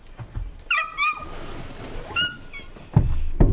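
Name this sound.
dog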